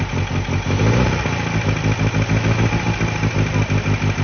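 MGA four-cylinder engine running at idle with a regular, even pulse on its first run after a full rebuild. The revs pick up briefly about a second in.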